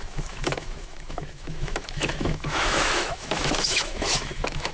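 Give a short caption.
Repeated knocks and bumps on a plastic fishing kayak as the person in it shifts his weight and handles gear, over a steady low hum.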